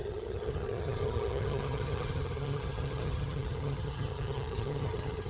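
Wind rushing over a bike-mounted camera's microphone while riding a bicycle along pavement, a steady low rumble with tyre noise and a steady hum throughout.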